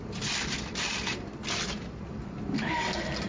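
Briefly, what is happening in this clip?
Aluminium foil crinkling in several short bursts as it is pressed back over a baking dish.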